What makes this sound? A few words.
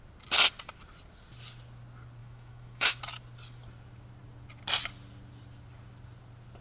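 aerosol spray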